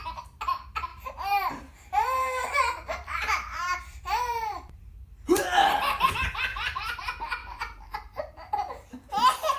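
A baby laughing, a string of high-pitched belly laughs in bursts, with a short pause about four and a half seconds in.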